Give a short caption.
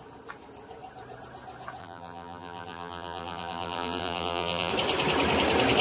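Chevrolet Suburban driving past on the campground road.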